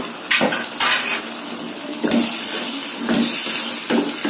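Chicken pieces coated in chilli and coriander powder sizzling in hot oil in a steel pot, while a steel ladle stirs them with repeated scrapes against the pan.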